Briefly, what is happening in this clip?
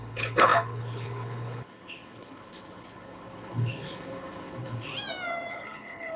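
A cat meowing.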